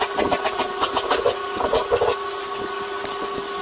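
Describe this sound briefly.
Scattered light clicks and taps of fabric and tools being handled on a table, over a steady faint hum.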